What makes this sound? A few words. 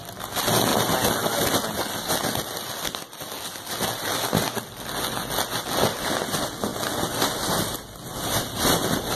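foil balloon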